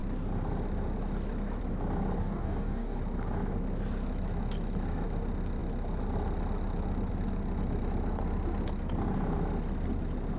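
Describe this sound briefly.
Steady low engine drone, with a few small metallic clicks as split-ring pliers work a split ring onto a planer-board clip.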